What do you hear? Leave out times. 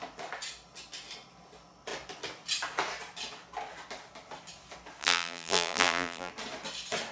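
Utility knife cutting through a thin sheet of board: short scraping strokes of the blade with sharp clicks and taps as the sheet is handled, coming irregularly.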